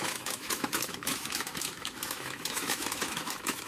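Plastic lure packaging being handled: a clear bubble tray and its printed plastic bag crinkle and crackle under the fingers in a dense, irregular run of small clicks as the tray is slid back into the bag.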